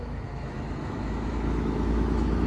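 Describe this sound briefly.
Diesel semi-trucks pulling tank trailers drive past one after another, each engine growing louder as it nears and fading as it goes.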